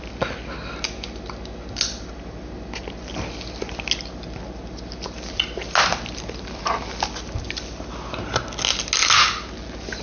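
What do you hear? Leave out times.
Close-miked eating of stir-fried crab: chewing and biting, with scattered sharp cracks and crunches of crab shell. The loudest is a short run of crunches late on.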